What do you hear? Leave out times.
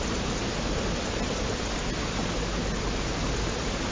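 Steady, unchanging hiss of pink noise spread evenly over all pitches, the audible bed of a silent subliminal track.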